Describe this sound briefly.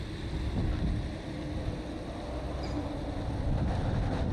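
Wind buffeting the microphone over a steady rush of water from a canal spillway.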